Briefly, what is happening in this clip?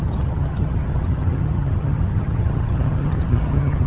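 Steady low rumble of city outdoor background noise, with a few faint short high ticks scattered through it.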